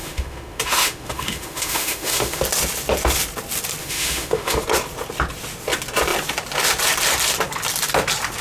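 A cardboard trading-card hobby box being handled and torn open: rustling and tearing of paperboard flaps, with irregular sharp knocks and taps as it is set down and pressed, the loudest knock near the end.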